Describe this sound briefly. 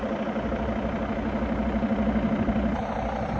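2018 Cummins X15 15-litre inline-six diesel running at a steady idle on an engine stand, with an even, rapid pulse.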